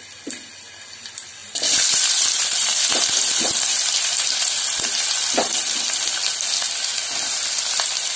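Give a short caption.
Chopped onions sizzling in hot oil in a metal pot.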